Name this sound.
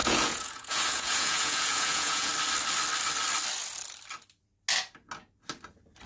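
cordless ratchet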